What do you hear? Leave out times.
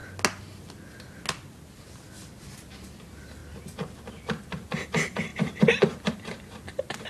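Rubber flip-flop knocking and scraping against a wooden cabinet and floor as a ferret drags it underneath: a couple of single taps.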